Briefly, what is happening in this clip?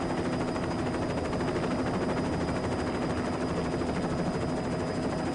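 Diesel bus engine running steadily at cruising speed, with loud, even road noise and a steady engine hum throughout.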